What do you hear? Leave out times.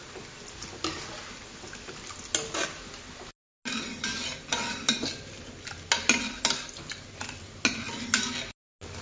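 A spoon clicking and scraping against metal pots as cooked toor dal is stirred in a pressure cooker, many sharp knocks in quick succession.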